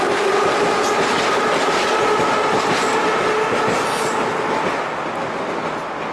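Metro train pulling out and accelerating away: a whine from its motors creeps up in pitch over the clatter of the wheels on the rails, and the sound fades over the last couple of seconds.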